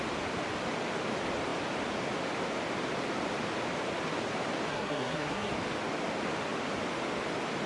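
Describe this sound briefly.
Steady, unbroken rushing of flowing creek water.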